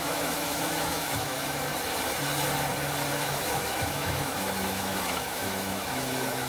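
Steady hiss of steam escaping from the cylinders of the rebuilt Southern Railway Battle of Britain class Pacific 34053 'Sir Keith Park' as it stands with steam up. Beneath the hiss, a brass band plays a slow line of low held notes that change about once a second.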